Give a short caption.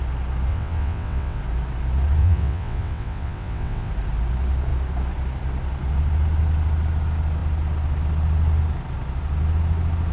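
Diesel engine of a Sakai SV526D vibratory road roller running with a low, steady rumble at idle.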